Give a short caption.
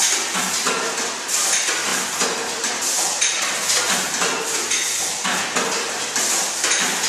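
Vertical form-fill-seal bagging machine with its grain weigher, an MDU-NOTIS-01M, running: a dense, steady clatter of many quick knocks and clicks.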